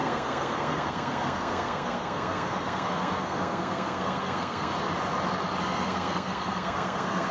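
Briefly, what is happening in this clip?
Street traffic noise.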